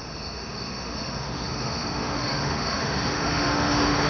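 High-pitched insect chirping in an even rhythm, about two to three chirps a second, over a rush of noise that swells steadily louder, with a faint low hum joining about a second in.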